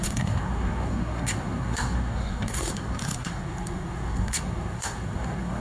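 Small metal clicks from the controls of a Ducati Sogno half-frame 35 mm camera as it is worked by hand. Two sharp louder clicks come about two and five seconds in, among fainter clicks and brief handling scrapes.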